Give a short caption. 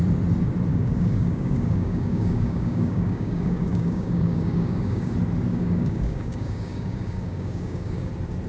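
Car engine and tyre noise heard from inside the cabin while driving.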